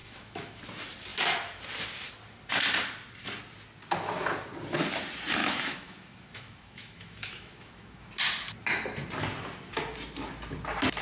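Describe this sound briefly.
Cosmetic bottles, jars and brushes clinking and tapping as they are moved around and set down on a wooden makeup vanity. The vanity's wooden drawers are opened and shut among them: a long irregular run of small knocks and clatters.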